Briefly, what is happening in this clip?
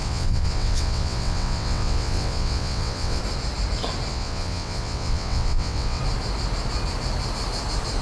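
Insects chirring steadily, a continuous high, finely pulsing buzz, over a low rumble.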